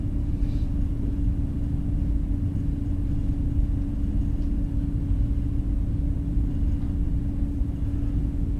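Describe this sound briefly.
Steady low rumble with a constant hum: classroom background noise, with a few faint clicks.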